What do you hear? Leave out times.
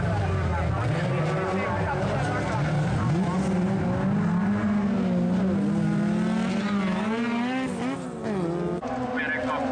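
Several folk-race cars, mostly old VW Beetles, racing together. Their engines rev up and drop off again and again through the corners, several engines overlapping.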